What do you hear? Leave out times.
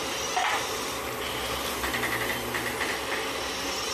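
Glass pan lid and spatula knocking and clinking against a frying pan while a coconut-milk stew is stirred.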